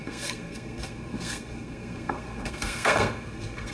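A cutting board set down with a sharp knock on the kitchen counter about three seconds in, with a few lighter clicks and handling sounds around it.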